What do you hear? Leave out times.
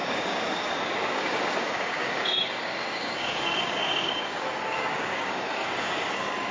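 Indian Railways express passenger coaches rolling past on the track: a steady rumble of wheels on rail.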